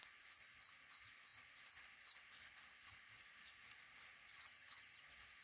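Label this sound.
nestling birds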